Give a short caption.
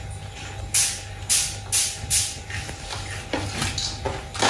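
Crisp rolled wafer cookies being chewed by a baby monkey.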